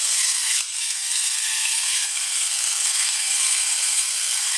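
Pepper mill grinding black pepper, a continuous grinding rasp with a brief break just under a second in.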